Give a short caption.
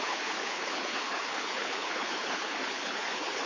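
Ocean surf breaking and washing toward shore, a steady rushing hiss of waves and whitewater.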